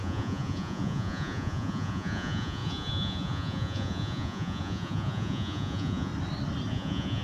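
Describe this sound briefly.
Steady low rumble of outdoor background noise, even in level throughout, with faint high chirping tones now and then.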